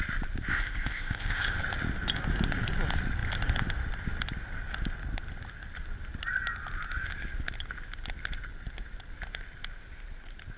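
Wind rushing over the microphone and skis scraping and hissing over snow on a downhill run, with scattered clicks and knocks.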